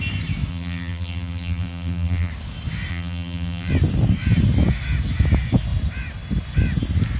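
Crows cawing, a string of short calls that come thicker about halfway through, over a low rumble of wind on the microphone.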